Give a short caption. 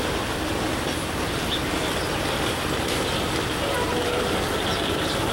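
Amtrak Northeast Regional passenger train standing at the platform.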